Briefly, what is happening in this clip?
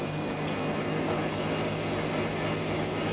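Pump-hoist rig's hoist running steadily as its mast cable lifts a length of drop pipe.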